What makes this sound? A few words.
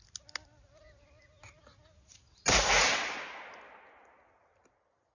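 rifle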